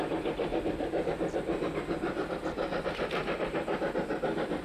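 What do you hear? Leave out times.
Wooden passenger carriages rolling past over the rail joints with a clickety-clack. They give way abruptly to the rapid, even chuffing of a Queensland Railways C17-class steam locomotive working, which slowly grows fainter.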